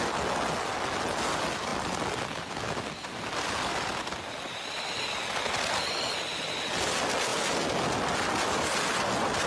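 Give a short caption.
Helicopter engine and rotor running steadily, heard from inside the aircraft as a hum of evenly spaced tones.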